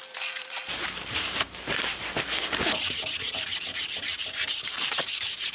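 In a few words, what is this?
sanding cloth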